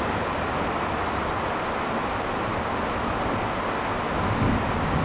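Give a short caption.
Steady rushing noise of a heavy thunderstorm rain.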